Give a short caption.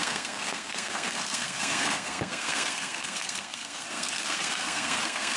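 Dry, papery banana leaves rustling and crackling as they are pulled and pushed aside by hand, with irregular snaps and crackles throughout.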